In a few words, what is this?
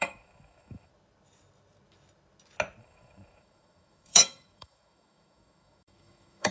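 glass bowl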